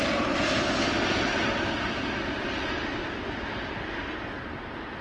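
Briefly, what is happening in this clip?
Boeing 787 Dreamliner's twin jet engines at takeoff thrust as the airliner climbs away.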